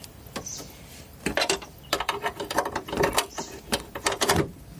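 Handling noise: a quick run of mechanical clicks and knocks as something is adjusted and set in place at the car's open bonnet, starting about one and a half seconds in and stopping shortly before the end.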